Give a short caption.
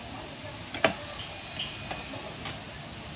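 Scattered light clicks and taps of kitchen utensils at work.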